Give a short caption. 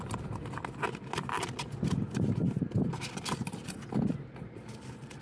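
Cardboard product box being opened and its contents handled.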